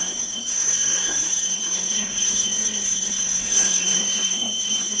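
Improvised percussion held as a sustained drone: a steady low hum under high, ringing tones that swell and fade slowly.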